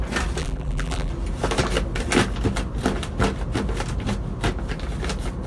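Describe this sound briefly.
Paper seed packet being handled and opened: irregular crinkling and crackling with scattered small clicks, over a low steady rumble.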